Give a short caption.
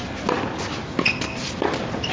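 Tennis rally on a hard court.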